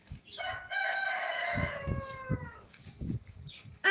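A rooster crowing once: one long call of about two seconds that dips in pitch at its end.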